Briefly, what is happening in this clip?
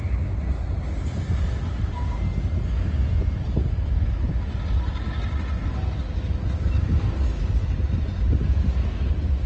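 Freight train of autorack cars rolling past: a steady low rumble of wheels on rail, with faint clicks and brief light squeals.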